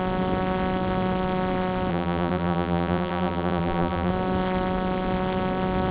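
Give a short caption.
Brushless outrunner motor and propeller of an electric flying wing in flight.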